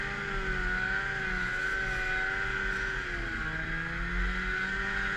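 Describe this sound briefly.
Snowmobile engine running as the sled travels over snow, its pitch rising and falling with the throttle.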